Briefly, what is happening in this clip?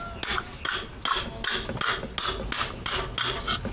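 A hammer striking a 30 mm socket held against the transmission cap of a VW Mk2's 020 gearbox, driving the cap evenly into its bore.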